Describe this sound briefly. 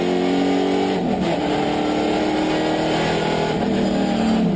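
VK Commodore sports sedan's racing engine, heard from inside the cabin, pulling hard with its pitch climbing through each gear and dropping back at every upshift.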